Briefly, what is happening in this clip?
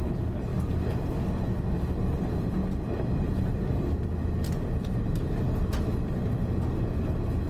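JR West 485 series electric train running at speed, heard from inside the driver's cab: a steady low rumble of the wheels and running gear on the rails, with a few faint clicks.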